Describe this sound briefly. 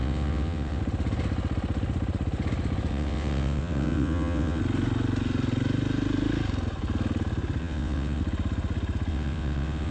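Enduro motorcycle engine running, its revs rising and falling with the throttle.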